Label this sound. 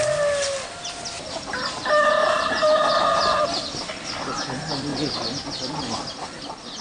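rooster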